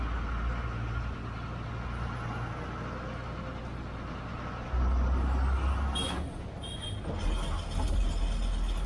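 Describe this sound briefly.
A state-transport bus running on the road, heard from the driver's cabin: a steady engine and road rumble.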